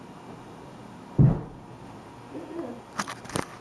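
A single heavy thump about one and a half seconds in: a person landing a backflip on a carpeted floor.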